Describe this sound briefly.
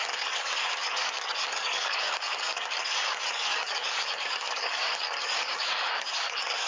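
Festival fireworks display: a dense, rapid string of firecracker blasts running together into a continuous crackle.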